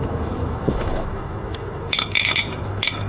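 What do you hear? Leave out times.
A clay bowl is set down on a wire kiln grill with a light scrape and tick. A little later a handful of small clay balls is dropped into a clay bowl, a quick cluster of sharp clicks and rattles.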